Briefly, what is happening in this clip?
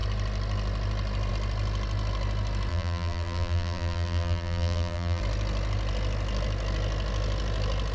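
Farmtrac 6055 Powermax tractor's diesel engine running steadily under load while it pulls and powers a super seeder working through crop stubble.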